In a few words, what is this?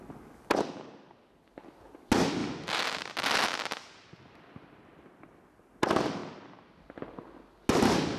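fireworks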